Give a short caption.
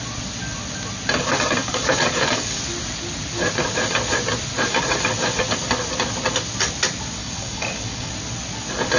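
Bacon and sliced mushrooms sizzling in a non-stick frying pan, with a steady hiss.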